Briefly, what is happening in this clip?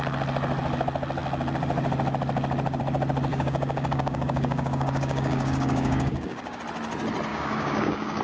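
Light two-bladed helicopter running close by, its rotor and engine making a steady, loud sound.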